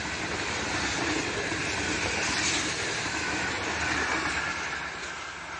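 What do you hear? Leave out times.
Pakistan Railways HGMU-30 diesel locomotive passing at high speed: a short horn blast.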